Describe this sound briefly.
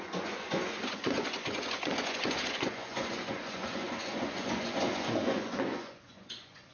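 Spin mop worked in its plastic bucket: several knocks and clunks as the bucket is set down and the mop pushed in.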